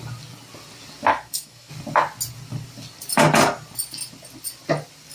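Wooden spatula stirring and turning fried rice in a metal kadai: a few scattered scrapes and knocks against the pan, the loudest about three seconds in, over a faint steady low hum.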